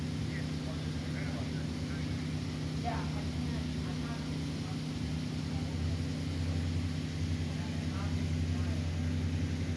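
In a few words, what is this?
engine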